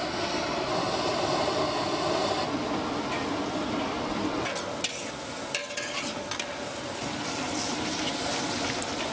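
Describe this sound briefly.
Minced pork frying and sizzling in oil in a large wok, stirred and scraped with two metal spatulas, with scattered sharp clinks and scrapes of metal on the pan.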